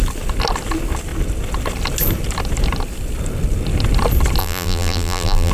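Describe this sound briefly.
A mountain bike rolling down a rocky, leaf-strewn trail, heard from a helmet-mounted camera. Wind rumble on the microphone and the constant rattle of tyres over stones are broken by scattered sharp clicks and knocks from the bike.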